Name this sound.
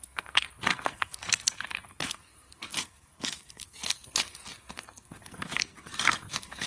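stones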